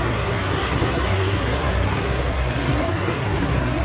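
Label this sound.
diesel train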